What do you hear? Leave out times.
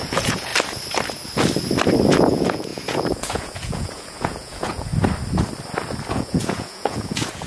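Footsteps of a person walking quickly downhill in sneakers on a dirt trail, dry leaves and twigs crunching underfoot, in a quick irregular patter of steps.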